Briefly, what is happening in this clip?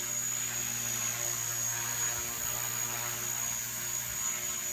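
Radio-controlled model helicopter hovering: a steady rotor hum with a high, even whine over it, held at a constant speed.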